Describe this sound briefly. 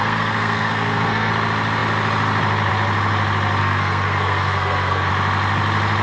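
Truck-mounted crane's engine running steadily at a low idle.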